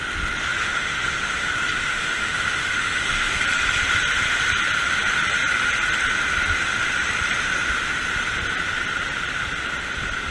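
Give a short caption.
Rushing water of a rocky woodland stream and its small cascades.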